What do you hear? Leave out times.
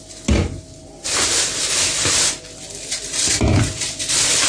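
Plastic grocery bags rustling and crinkling while groceries are unpacked, with sharp knocks as bottles, cartons and packets are set down on a kitchen counter.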